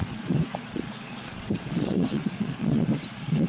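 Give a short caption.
A car battery's negative cable being loosened and lifted off its terminal post.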